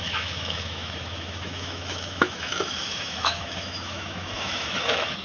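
Water poured from a steel jug into a clay pot of hot frying cherry tomato chutney, sizzling, with a few sharp clicks from a spoon stirring against the pot.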